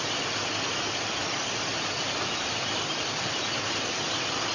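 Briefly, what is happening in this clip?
Plasser & Theurer PM 1000 URM formation rehabilitation machine at work: a continuous, even mechanical din, mostly high-pitched and hissing, from its running machinery as it moves spoil through its chutes.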